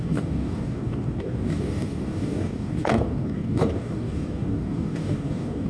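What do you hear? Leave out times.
Picture books being handled and set into a cardboard box among plastic bags, with a few short knocks.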